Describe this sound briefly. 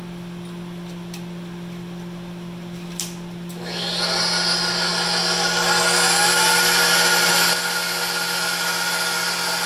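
Electric stand mixer whipping egg whites with a wire whisk in a stainless steel bowl. After a click.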